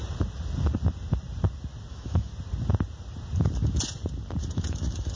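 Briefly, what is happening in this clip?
Low, uneven rumble of a handheld microphone being moved and handled, with scattered clicks and a few brief rustles.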